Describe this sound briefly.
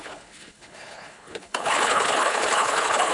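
Pfaff sewing machine stitching a seam through layers of fabric.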